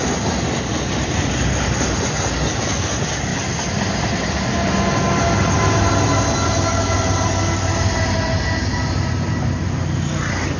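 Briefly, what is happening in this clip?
Freight cars rolling past on steel rails: a steady, loud rumble of wheels on track with rhythmic clatter and some wheel squeal.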